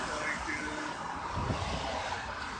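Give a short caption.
Road traffic: cars passing by on a multi-lane road, a continuous noise that swells and fades as they go.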